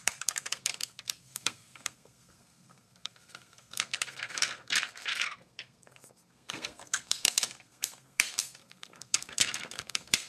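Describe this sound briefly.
Clear protective plastic film being peeled off a tablet screen and handled, crinkling and crackling in several bursts with short pauses between them.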